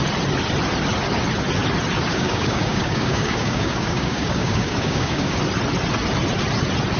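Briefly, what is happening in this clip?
Whitewater rapids of a strong-flowing mountain river rushing over boulders: a steady, dense rush of water.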